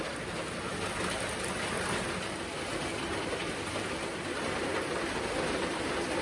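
Steady rain falling, an even hiss that runs without a break.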